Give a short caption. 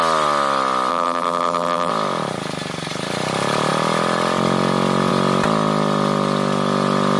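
Electric hammer drill spinning the crankshaft of a D5 two-stroke moped engine to crank it over.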